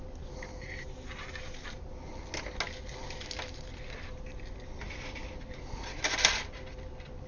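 Flexible LED strip being handled and untangled: light rustling with small clicks and taps, and one short louder rustle about six seconds in.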